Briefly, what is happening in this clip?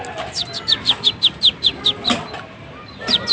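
Kecial kuning (a Lombok white-eye) singing.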